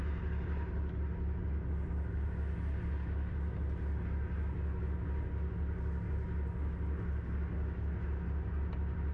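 A tugboat's diesel engine running underway, a steady low, pulsing drone.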